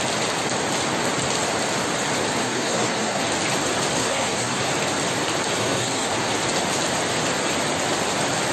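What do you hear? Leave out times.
Heavy rain falling steadily, splashing on a flooded paved yard and on tree leaves.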